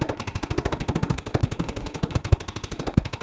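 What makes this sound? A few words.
drill, chisel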